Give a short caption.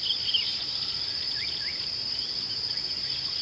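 Steady high-pitched drone of insects.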